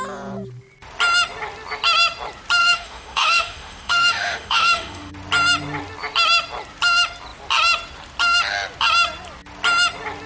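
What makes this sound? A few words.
animal calls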